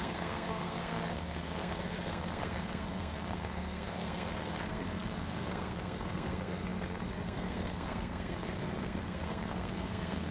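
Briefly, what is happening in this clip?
Hubsan H109S quadcopter's motors and propellers humming steadily in flight, heard from on board. The pitch drifts slightly as the drone changes speed.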